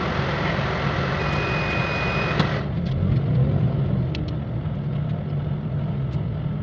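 Bus running, heard from inside the passenger cabin: a steady low engine hum with road rush. A brief high tone sounds about a second in, and the rushing noise drops away about two seconds in, leaving mostly the low hum with a few faint rattles.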